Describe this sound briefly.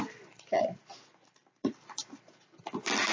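A mailed parcel being torn open by hand: irregular ripping and crackling of the packaging in short strokes with pauses between.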